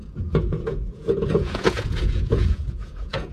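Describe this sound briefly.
Hand-work noises as a small component is fitted and screwed into a furnace cabinet: tool and metal parts clicking, knocking and scraping.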